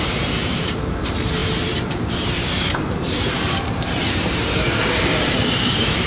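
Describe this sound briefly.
Preval sprayer hissing as it sprays dye.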